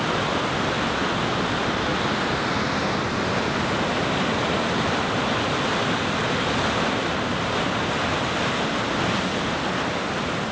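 Steady rushing ambience of surf and wind, beginning to fade out near the end.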